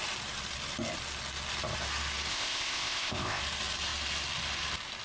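Pad thai noodles, prawns and bean sprouts sizzling in a hot frying pan as they are tossed with metal tongs, with three sharp clicks of the tongs against the pan. A low hum runs underneath from about half a second in until near the end.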